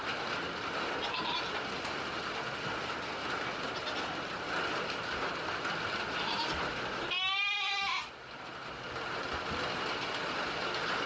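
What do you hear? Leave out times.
Goats bleating.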